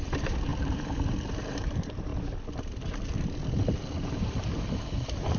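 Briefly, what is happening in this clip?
Mountain bike riding fast down a dirt trail: tyres rumbling over the dirt and wind buffeting the camera microphone.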